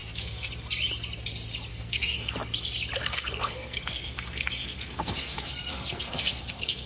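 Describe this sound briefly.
Shallow water splashing and trickling as a hand gropes through water plants and legs wade through a weedy flooded field, with repeated short splashes and drips.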